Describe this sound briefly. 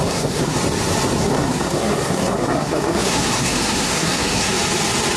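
Boeing B-52H Stratofortress's TF33 turbofan engines running on the ground, a steady rumble and hiss.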